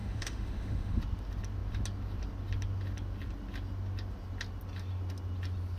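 Irregular sharp metallic clicks, about one or two a second, as a wheel-lock bolt in an alloy wheel is turned by hand and spins without unscrewing. A steady low hum runs underneath.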